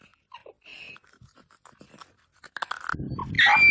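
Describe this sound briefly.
A dog biting and crunching a hard snack held to its mouth: a scatter of short, quiet crunches.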